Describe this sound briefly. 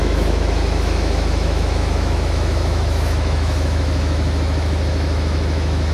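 BMW 420d's four-cylinder diesel idling steadily through an M Performance-style exhaust.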